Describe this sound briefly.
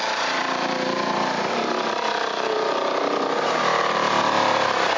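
Electric floor sander running on timber decking boards, its motor pitch wavering as it works.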